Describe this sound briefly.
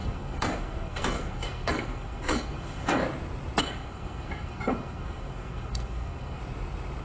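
Hammer blows on a steel Kenter joining shackle in an anchor chain, metal striking metal as the shackle is worked apart. There are two blows early.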